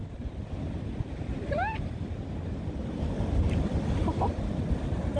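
Sea surf breaking on a rocky shore, a steady rumbling wash of waves with wind buffeting the microphone. A short rising voice sound cuts in about one and a half seconds in, and voices come in near the end.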